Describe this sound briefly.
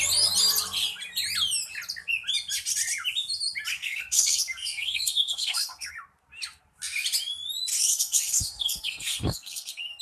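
Caged oriental magpie-robins singing and chattering: a dense run of quick, varied whistled and scratchy notes.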